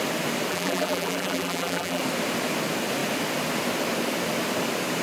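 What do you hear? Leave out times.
Waterfall plunging into a rock pool: a steady, unbroken rush of falling water.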